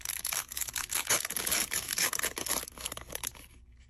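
A trading-card pack's foil wrapper being torn open and crinkled by hand. It makes a dense run of crackles that dies away about three and a half seconds in.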